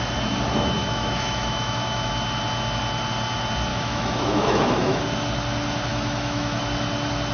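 CNC router's spindle running as its cutter trims around a formed plastic part, a steady high whine over a constant machine hum. The noise swells briefly about four and a half seconds in.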